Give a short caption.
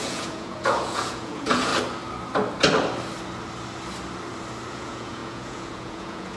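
Hand hammer striking the steel floor of a dump truck bed: one blow.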